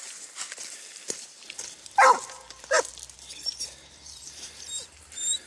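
A dog barks twice, short sharp barks under a second apart, about one and a half seconds in.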